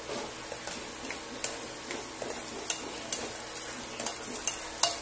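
Tomatoes and onions sizzling in oil in a stone-coated frying pan as a spatula stirs them. The spatula scrapes and taps against the pan several times, the sharpest tap near the end.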